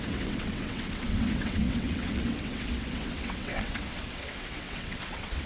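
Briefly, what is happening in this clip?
Thundershower: steady rain falling.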